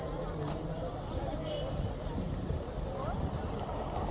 Recorded audio while we waiting for the intercity bus, in the bus stop next door to the local hospital and the market.
Brazil, 4 April 2014